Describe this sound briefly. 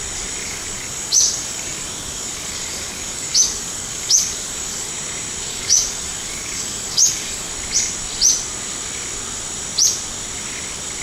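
Outdoor ambience.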